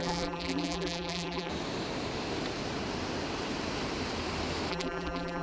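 Water pouring over a low dam spillway and rushing through the river below, a steady roar of noise that grows sharper and brighter less than half a second in.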